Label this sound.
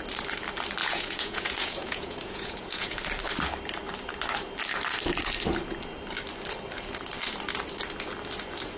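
plastic wrapper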